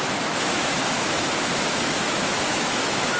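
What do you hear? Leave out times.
Floodwater pouring over a lake's overflow weir and churning below it: a loud, steady rush of turbulent water in full flood.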